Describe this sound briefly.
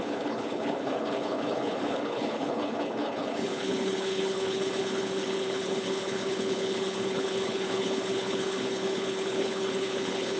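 Metal lathe turning the outside diameter of a steel hub with a carbide insert tool, running steadily.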